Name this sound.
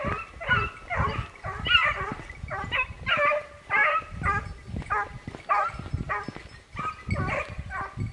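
dog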